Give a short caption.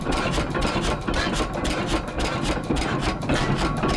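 Circa-1920 Spence-Smith-Kootz oil-field pumping engine running steadily, a rapid even run of mechanical knocks and exhaust beats. It is running well on spark-plug ignition fed by a battery and coil.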